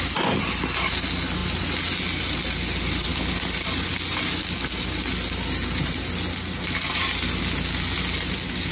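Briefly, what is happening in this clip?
Food sizzling in a frying pan.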